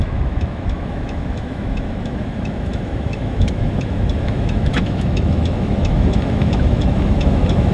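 Car driving on a paved road, heard from inside the cabin: a steady low rumble of road and engine noise. A light, regular ticking runs over it.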